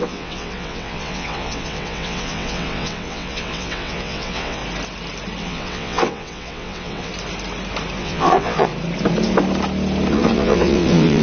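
Steady rain falling on wet ground and a plastic tub, with a few sharp knocks as toys are handled. A low, wavering drone comes in near the end.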